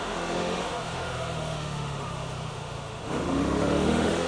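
KTM Duke 200's single-cylinder engine running while riding. About three seconds in the note dips briefly, then rises in pitch and gets louder as the throttle is opened.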